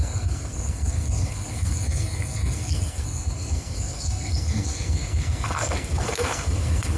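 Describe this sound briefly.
River-bank ambience: a steady low rumble under a high-pitched buzz that stops and starts, with scattered bird chirps.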